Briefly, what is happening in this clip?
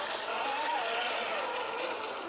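Electric motor and geared drivetrain of a radio-controlled scale rock crawler whining as it creeps over rocks. The pitch rises and falls with the throttle.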